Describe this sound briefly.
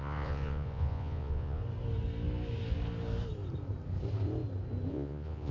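Off-road trophy truck racing flat out, its engine revving up and down with throttle and gear changes as it approaches.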